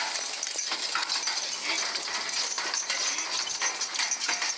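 Trace chains and harness hardware on a mule team jingling and clinking, mixed with the rattle of a mule-drawn hay rake's metal mechanism, as the team pulls it through cut hay. A steady run of small metallic clicks.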